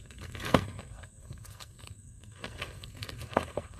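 Plastic bags rustling and crinkling as packed rifle accessories are handled, with a sharp knock about three-quarters of a second in and a few lighter taps later.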